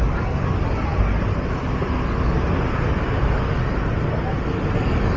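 Street traffic: vehicles running and passing, a steady low rumble.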